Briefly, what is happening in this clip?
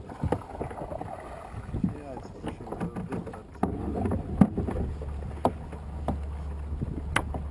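Small wooden sailing boat under way in wind: wind rumble on the microphone and water moving past the hull, with scattered short knocks.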